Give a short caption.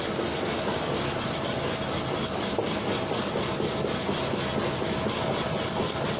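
MY-200 bread dicing machine running steadily, its blades chopping bread into small cubes, with a dense, even rattling clatter and a faint steady hum.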